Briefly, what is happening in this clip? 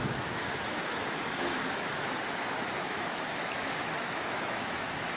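Steady rush of fast-flowing floodwater, a dense even hiss of churning water.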